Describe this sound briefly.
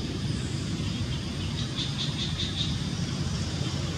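Outdoor ambience: a steady low rumble.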